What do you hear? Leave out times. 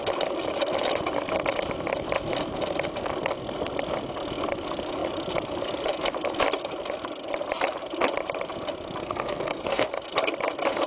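Mountain bike riding fast over a dirt forest trail: a steady rush of wind on the microphone, broken by frequent clattering knocks as the bike and its mount rattle over bumps.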